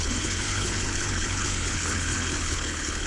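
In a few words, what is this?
motorcycle engine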